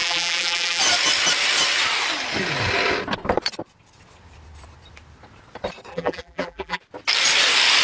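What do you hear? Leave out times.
Porter-Cable angle grinder with a wire wheel scrubbing the steel blade of an antique cleaver, a steady high whine over the rasp of the wheel.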